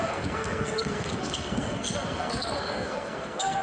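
Steady arena crowd noise during live basketball play, with a ball bouncing on the hardwood and a few brief high squeaks from sneakers on the court in the second half.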